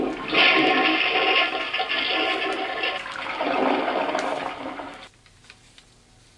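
Toilet flushing: loud rushing water that cuts off abruptly about five seconds in.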